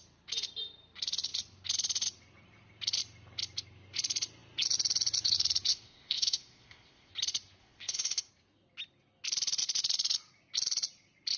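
White-breasted babbler (Stachyris grammiceps) giving its harsh, rasping 'nyerecet' chatter: a run of short, high-pitched bursts with brief pauses between them, with two longer chattering bursts about four and a half and nine and a half seconds in.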